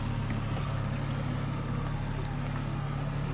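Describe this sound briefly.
Boat's outboard motor running steadily: a constant low engine hum with no change in speed.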